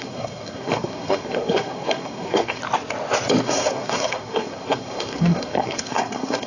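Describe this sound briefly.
Close-miked eating: chewing and wet mouth clicks and smacks, mixed with the soft squish of fingers squeezing rice and curry together on a steel plate. Scattered sharp ticks run throughout.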